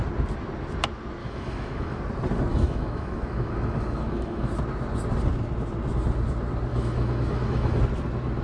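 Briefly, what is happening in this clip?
Car driving, heard from inside the cabin: a steady low rumble of engine and road noise, with a few short clicks.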